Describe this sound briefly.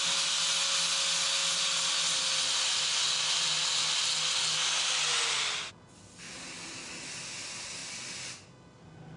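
Spray coating hissing onto metal.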